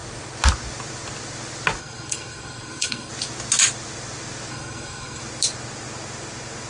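A handful of sharp, unevenly spaced knocks and clacks as rulers are moved and set down on a tailor's cutting table. The loudest, about half a second in, has a dull thump. A low steady hum runs underneath.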